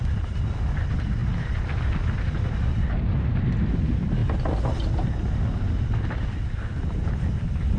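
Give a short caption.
Wind rushing over the microphone of a helmet camera on a mountain bike descending a dirt trail.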